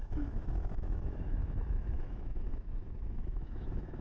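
Supermoto motorcycle engine pulling under throttle, with heavy low wind rumble on a helmet-mounted microphone, as the bike lifts into a wheelie.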